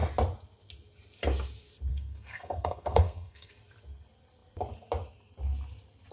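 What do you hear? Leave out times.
Silicone spatula stirring beef pieces through stock in an aluminium pan.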